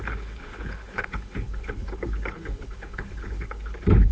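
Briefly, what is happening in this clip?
Sea water slapping and sloshing against a paddle ski's hull in choppy water, with irregular knocks and thumps on the hull.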